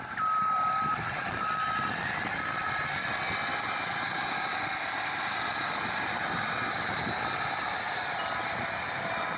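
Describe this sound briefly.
Caterpillar 120M motor grader's diesel engine running as the machine manoeuvres.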